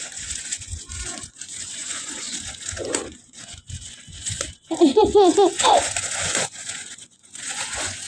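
Thin plastic bag crinkling and rustling as it is untied and pulled open by hand around a loaf of bread. A short high-pitched voice cuts in about halfway through.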